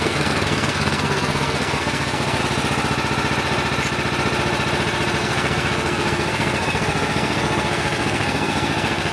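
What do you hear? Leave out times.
Woodland Mills HM130 Max portable band sawmill's gasoline engine running steadily.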